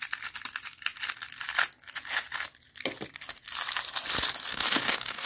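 Tissue paper crinkling and rustling as hands unwrap small doll shoes from it, with many quick crackles that grow denser and louder about three seconds in.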